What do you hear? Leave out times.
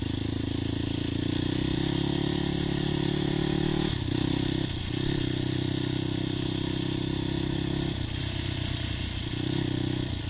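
Quad (ATV) engine running under throttle, its pitch dipping and rising several times as the rider changes throttle and gears.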